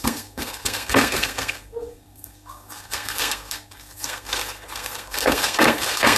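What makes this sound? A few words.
parchment paper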